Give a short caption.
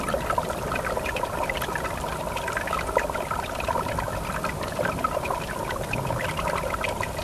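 River water flowing and trickling steadily, a continuous babbling with no letup.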